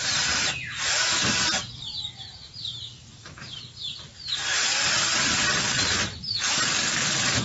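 Woven bamboo wall panel rustling and scraping against its wooden frame in several second-long strokes as it is pushed and worked into place by hand. Birds chirp faintly between the strokes.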